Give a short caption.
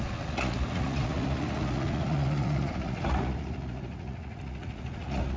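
Front-loader recycling truck with a Curotto-Can arm emptying carts one after another: the diesel engine runs steadily under repeated clanks and bangs as the carts are lifted, shaken and knocked against the hopper.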